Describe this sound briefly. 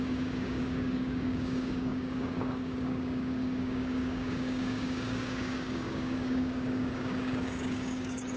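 Outdoor city street ambience: indistinct voices and road traffic.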